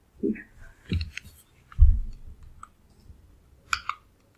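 Computer mouse clicks and light handling bumps at a desk, while a screen share is selected and started. A few soft clicks and low bumps, the loudest about two seconds in, then two sharper clicks near the end.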